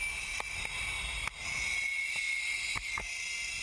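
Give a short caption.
Zipline trolley pulleys running along a steel cable: a steady high whine over wind rushing on the microphone.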